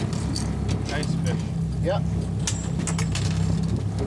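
A houseboat's motor running at a steady low hum while trolling, with brief voice fragments and a few sharp clicks about three seconds in.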